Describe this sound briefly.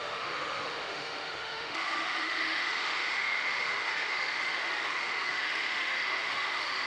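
A Boeing 747-8F's four GEnx turbofans running at high power on the runway, a steady jet noise with a low hum.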